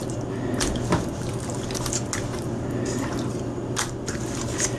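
Raw chicken pieces being pushed and turned by hand in a stainless steel bowl of marinade: faint wet squishing with a few sharp clicks and knocks against the bowl, the loudest about four seconds in. A steady low hum runs underneath.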